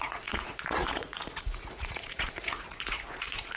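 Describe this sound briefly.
A Samoyed crunching and chewing cubes of pumpkin, close to the microphone. The crunches come in an irregular run of sharp bites.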